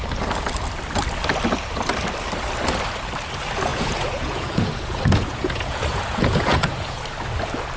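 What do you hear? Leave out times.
Shallow water lapping against a beached plastic kayak.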